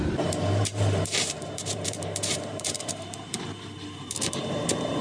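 Metal parts and hand tools clinking and knocking during lathe repair work: a string of sharp, irregular clicks spread over several seconds.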